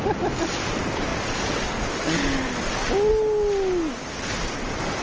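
Small surf waves washing in and running over the sand at the water's edge, a steady rushing wash. A brief voice-like sound, rising then falling in pitch, comes about two and a half seconds in.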